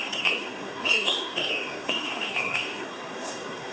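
Dry-erase marker squeaking on a whiteboard as figures are written: a quick run of short, high squeaks, one per pen stroke, with a brief pause about half a second in before a second run that stops around three seconds in.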